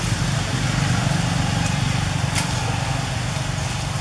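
A steady low rumble, like a running engine, with a faint click a little over halfway through.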